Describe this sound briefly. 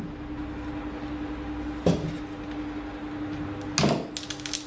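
Steamed wood strip being pushed and clamped around a wooden bending form, a handful of knocks and clatters of wood and clamps, with a steady low hum underneath.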